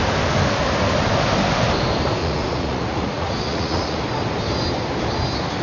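Mountain river rushing over the rocks of a gorge: a steady noise of flowing water that turns a little softer and duller about two seconds in.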